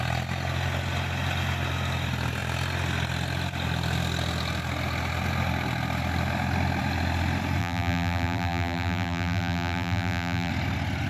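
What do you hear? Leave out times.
Swaraj 855 FE tractor's diesel engine running steadily under load as it pulls a rotavator through a flooded paddy field.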